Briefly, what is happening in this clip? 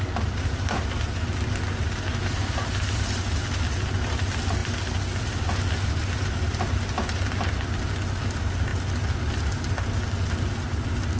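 Taro stems cooking in a stainless skillet with a faint sizzle over a steady low hum.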